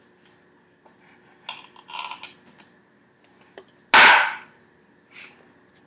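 Kitchen knives tapping and scraping on a wooden cutting board as cooked shrimp are chopped, in faint scattered clicks, then a single loud thump on the counter a little after three and a half seconds in.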